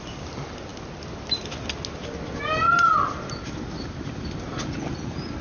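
A single short animal call about two and a half seconds in, lasting about half a second and rising then falling in pitch, over the faint crackle of a charcoal and wood fire.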